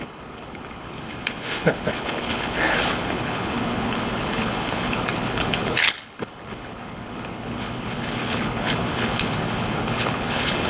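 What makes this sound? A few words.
gunshot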